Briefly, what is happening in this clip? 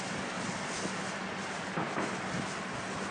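Distant aerial fireworks bursting: about six separate bangs at irregular intervals.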